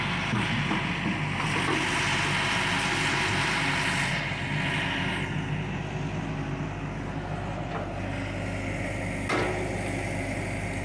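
John Deere 60G compact excavator's diesel engine running steadily as it digs, with a hiss that is stronger in the first half. A few sharp knocks sound over it, the loudest about nine seconds in.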